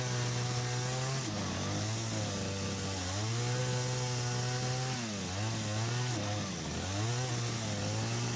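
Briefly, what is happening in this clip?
Two-stroke chainsaw: it comes in with a few sharp pops and idles.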